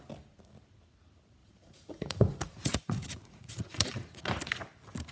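Paper pages of a picture book being handled and turned close to the microphone: after a short quiet, a run of sharp paper crackles and rustles starts about one and a half seconds in.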